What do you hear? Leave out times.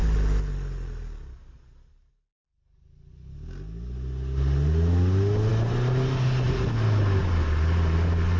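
Nissan Note Nismo S's 1.6-litre four-cylinder engine heard through its stock stainless-steel muffler while driving. The engine note climbs as it accelerates and sinks back as it eases off, again and again.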